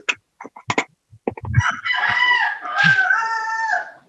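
A few short clicks, then a drawn-out pitched call lasting about two seconds, in two parts, that cuts off suddenly at the end.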